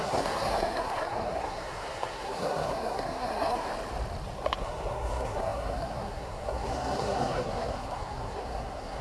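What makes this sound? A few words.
sea waves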